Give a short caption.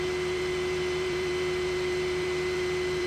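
Large knuckle boom crane's power pack and hydraulics running steadily with a constant whine while lifting a 105-ton test load.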